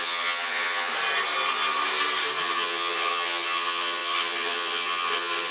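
Cordless circular saw running steadily as it cuts along a sheet of plywood in one continuous pass.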